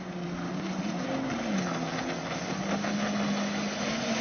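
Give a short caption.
Jet ski engine running hard through tight turns, its pitch rising and falling as the throttle opens and eases, over the hiss of churned water and spray.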